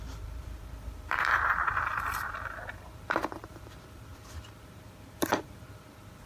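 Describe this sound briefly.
A handful of sharp metallic clicks and clinks from small metal pins being made for a knife handle.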